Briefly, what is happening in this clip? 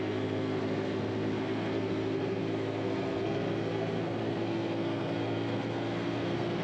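Honda Super Cub C125's single-cylinder engine pulling away.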